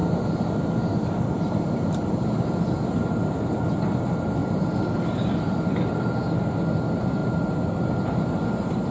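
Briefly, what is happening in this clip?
Steady low rumble of outdoor background noise with a faint, steady high tone above it.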